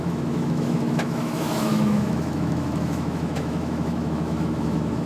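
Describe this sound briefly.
Car engine heard from inside the cabin while the car is driven hard on a race circuit.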